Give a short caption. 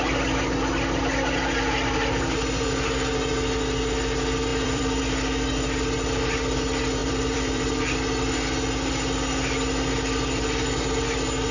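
Fishing boat's engine running steadily, a constant hum with no change in speed.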